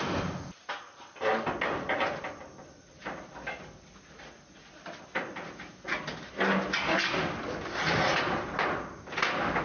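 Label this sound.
power drill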